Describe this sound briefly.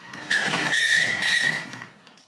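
Overhead sectional garage door being raised, rattling and rumbling as it runs up its tracks.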